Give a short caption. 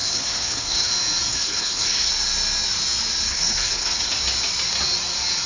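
Small handheld electric rotary tool running with a steady high whine while it grinds down an African grey parrot's nails.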